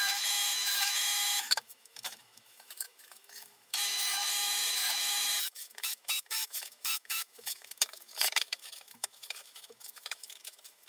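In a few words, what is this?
cordless drill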